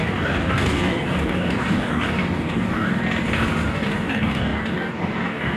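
Cabin noise inside a moving Scania articulated bus: a steady drone with road rumble, and a few brief clattering rattles from the interior fittings about a half and three and a half seconds in.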